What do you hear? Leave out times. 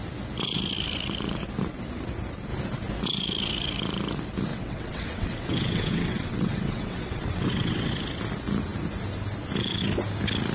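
Domestic cat purring loudly while having its cheek and chin scratched.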